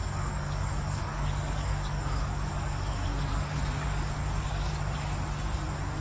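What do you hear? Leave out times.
Steady outdoor insect chorus, a continuous high-pitched trill.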